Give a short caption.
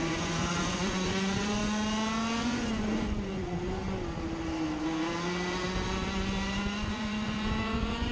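Sirio TT85 100cc two-stroke kart engine at racing revs.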